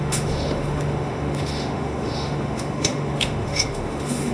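Metal fork clicking and scraping against a glass plate in a scatter of light, irregular taps, with soft chewing and mouth sounds of people eating.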